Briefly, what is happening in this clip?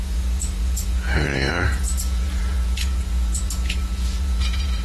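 A few scattered computer mouse clicks over a steady low electrical hum.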